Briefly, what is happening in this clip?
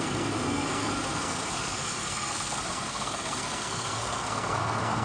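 Automatic spray car wash heard from inside the car's cabin: a steady hiss of water and foam jets spraying over the roof and windows.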